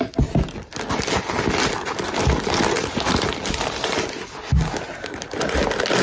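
Irregular rustling and crinkling as a fabric drawstring pouch is handled and its drawstring pulled open, with one sharper knock about four and a half seconds in.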